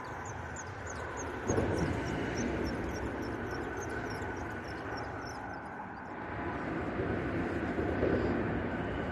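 Road traffic on the highway bridge overhead: a steady rushing rumble of tyres and engines that swells about one and a half seconds in and again later.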